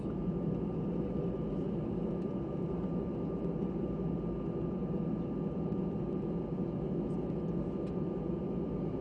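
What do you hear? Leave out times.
Airbus A319 jet engines running steadily at low power, heard from inside the cabin: a constant rumble with a thin steady whine over it.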